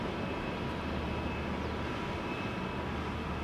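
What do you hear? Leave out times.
Airliner jet engines running steadily: an even rumble with a high whine held on several steady notes.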